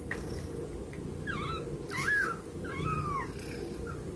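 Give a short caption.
One-week-old kittens mewing faintly.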